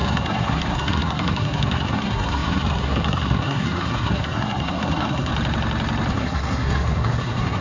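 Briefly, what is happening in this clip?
Small outboard motor idling steadily, a low even hum with a fast regular ticking.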